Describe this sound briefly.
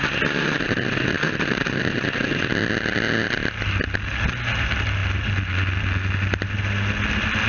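Superkart's two-stroke engine under way, heard onboard, its revs climbing and dropping again and again as the kart accelerates and slows through the lap.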